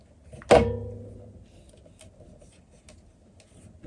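A plastic hot glue gun set down on a table: one sharp knock under a second in, with a short ringing decay, followed by a few faint ticks from handling.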